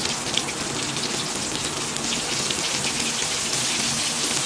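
Coated chicken pieces deep-frying in hot oil in a kadai: a steady sizzle with dense fine crackling, growing a little louder and busier toward the end.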